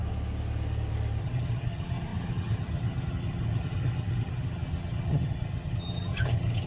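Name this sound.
van engine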